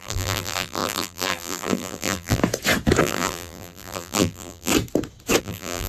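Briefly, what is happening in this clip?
Glossy slime being pressed, poked and stretched by hand, giving off an irregular run of sticky pops, clicks and squelches as air pockets burst.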